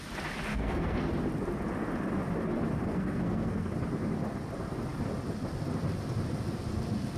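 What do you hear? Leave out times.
Heavy rain pouring down in a thunderstorm.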